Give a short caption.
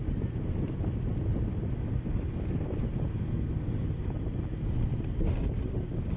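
Steady rumble of a moving bus's engine and road noise, with wind from the open window buffeting the microphone.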